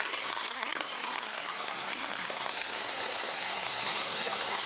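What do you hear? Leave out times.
Heavy rain pouring steadily onto a flooded street, an even, unbroken hiss with no let-up.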